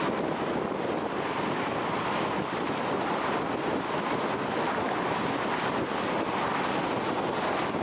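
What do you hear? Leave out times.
A car driving at highway speed: steady tyre and wind noise, with a few brief louder hisses.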